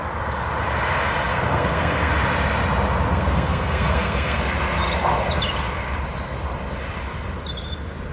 Soundscapes > Urban
Date and Time: 29th april, 2025 at 7:41 pm Location: Moreira do Lima, Ponte de Lima Sound type: Keynote sound – urban/artificial that crosses a rural environment, is present in a constant way shapes the rural sound environment. Type of microphone used: Iphone 14 omnidirectional internal microphone (Dicafone was the application used) Distance from sound sources: I recorded over the tunnel where the highway passes and caught the moving cars, as it is a dense sound I think I caught the sound within a radius of 15/20 meters.
car, freeway, traffic